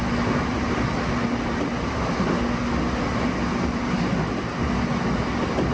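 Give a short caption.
Running noise of an E233 series electric train at speed, heard from inside the passenger car: a steady rumble of wheels and running gear on the rails.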